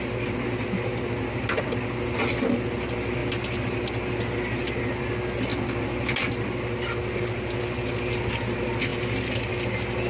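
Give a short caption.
Dishes being washed by hand at a stainless-steel sink: scattered clinks and knocks of plates and bowls.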